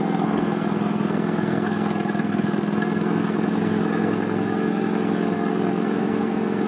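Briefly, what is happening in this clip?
Honda CRX Si's four-cylinder engine idling steadily with the hood open, on its first start-up.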